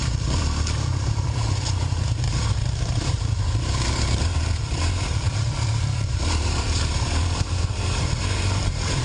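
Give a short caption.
Dirt bike engine revving up and down under changing throttle while riding a rough trail, with a heavy low rumble and clatter from the bike bouncing over the ground.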